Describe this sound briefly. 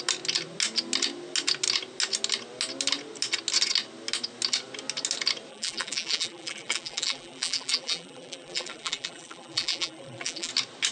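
Ratchet wrench clicking rapidly and unevenly in short runs as a suspension fastener is worked.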